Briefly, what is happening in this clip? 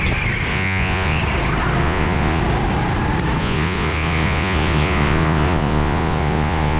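Go-kart engine heard on board at racing speed, its note dipping and rising again several times as the kart slows for corners and accelerates out.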